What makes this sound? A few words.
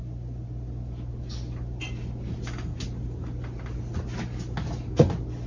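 ceiling fan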